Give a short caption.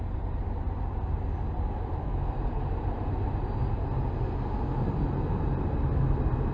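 Alstom Citadis 403 tram approaching and drawing alongside.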